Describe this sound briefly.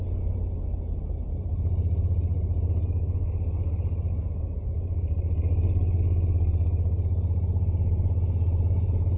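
Honda NC750X motorcycle's parallel-twin engine running under way, a steady low rumble.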